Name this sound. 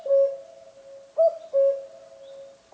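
cuckoo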